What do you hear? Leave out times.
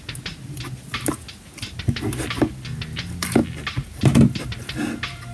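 Sticky white glue slime being squeezed and pulled apart by hand, giving irregular wet clicks and pops.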